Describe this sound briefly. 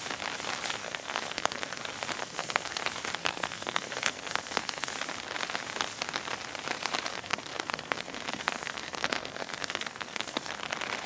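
Steady rain falling, with many separate drops striking close by as sharp little ticks.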